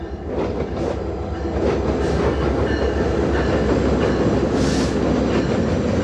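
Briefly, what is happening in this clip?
Alaska Railroad passenger train crossing a steel truss bridge on jointed rail. The diesel locomotive's low rumble comes first.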